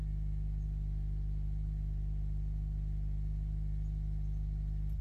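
Freshly rebuilt Subaru EJ257 turbocharged 2.5-litre flat-four engine idling steadily, heard from inside the cabin. It is switched off near the end and the sound stops abruptly.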